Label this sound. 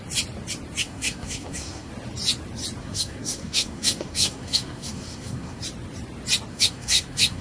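paintbrush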